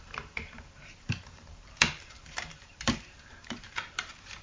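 Irregular sharp clicks and taps, about one or two a second, the loudest about two and three seconds in, in a small room.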